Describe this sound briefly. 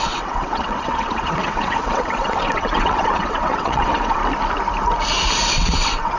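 Scuba diver breathing through a regulator underwater.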